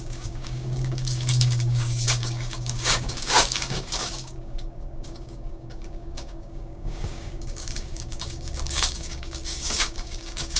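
Foil wrappers of Topps Chrome trading-card packs crinkling and tearing open, with cards sliding against each other in the hands. It comes as a series of short rustles.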